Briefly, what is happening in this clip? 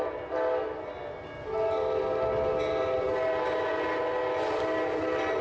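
Amtrak GE Genesis locomotive's K5LA five-chime horn sounding three blasts.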